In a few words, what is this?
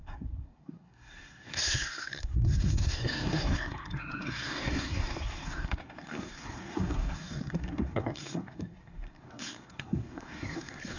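fishing reel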